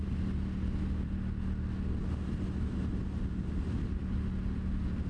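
Yamaha XSR700's 689 cc parallel-twin engine, breathing through a Yoshimura R77 exhaust, running at a steady high speed in one gear, its pitch held level. Heavy wind rush over the rider's microphone from the strong headwind.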